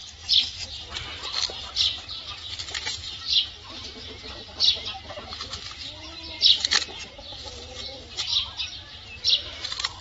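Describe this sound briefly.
Small knife cutting through a red onion held in the hand.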